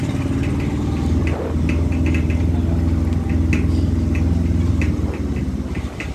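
A vehicle's engine running steadily as it drives along, a low even hum that eases off and gets quieter near the end.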